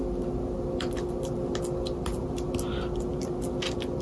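Metal spoon working raw ground turkey on parchment paper: faint, scattered light clicks and scrapes over a steady low hum.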